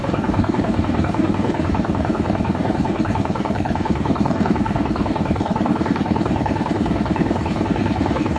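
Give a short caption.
Motorboat engine running steadily with a fast, even chugging beat.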